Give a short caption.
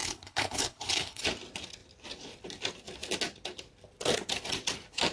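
Scissors cutting a strip of white paper: a run of short, crisp snips.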